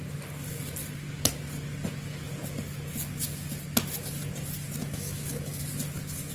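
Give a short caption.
Hands dividing and rounding bread dough: soft rubbing and patting of dough on a floured cloth.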